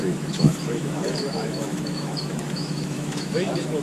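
Insects chirping in the background: short high chirps repeating irregularly, with faint distant voices and a brief sharp sound about half a second in.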